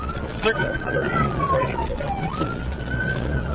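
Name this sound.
police siren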